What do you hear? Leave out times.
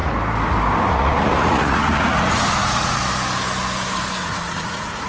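Road traffic: about five cars pass one after another, each with tyre and engine noise that swells and fades.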